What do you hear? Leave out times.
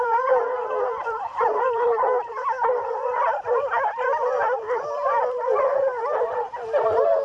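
A pack of hunting hounds baying together on a wild boar, many overlapping howls and yelps in an unbroken chorus.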